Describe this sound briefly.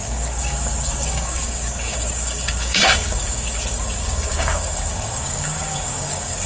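Outdoor ambience with insects chirring steadily at a high pitch. A low rumble gets louder past the midpoint, and there are a couple of sharp clicks.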